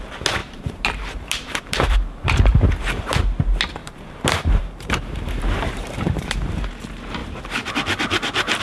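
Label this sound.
hand saw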